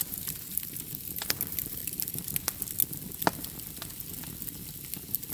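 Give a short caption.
Wood fire crackling softly, with irregular small pops and snaps over a faint hiss.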